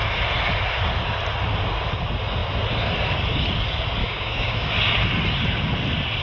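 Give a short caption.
Four Rolls-Royce RB211-524D turbofans of a Boeing 747-200 freighter running at low ground power.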